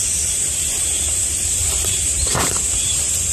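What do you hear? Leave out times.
A steady, high-pitched drone of a summer insect chorus in forest.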